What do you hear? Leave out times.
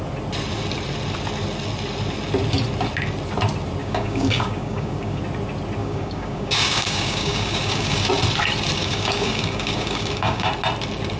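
Boiled chicken feet being scooped with a slotted ladle from a steel pot of water into a pot of broth: water dripping and splashing off the ladle, with many short knocks of the ladle against the steel pots.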